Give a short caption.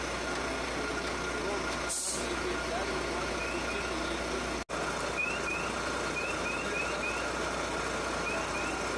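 Steady running of an idling heavy vehicle's engine.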